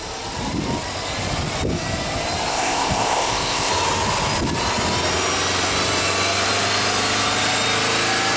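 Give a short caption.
Subaru Impreza WRX STI A-Line's turbocharged 2.5-litre flat-four engine, heard close at the open engine bay. It is revved slowly from idle.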